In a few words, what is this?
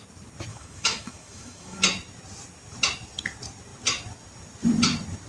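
clock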